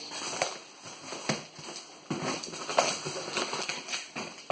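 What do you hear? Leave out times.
Packing tape being torn and slit with scissors along the seam of a cardboard box: irregular snips, scrapes and clicks with rustling of the cardboard.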